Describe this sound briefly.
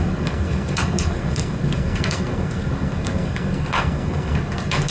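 Wood fire crackling in a fireplace: irregular sharp pops and snaps, a few louder than the rest, over a steady low rumble.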